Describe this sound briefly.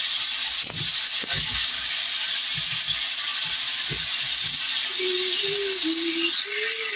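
Cubes of pork frying in soy sauce in a hot wok, a steady sizzle.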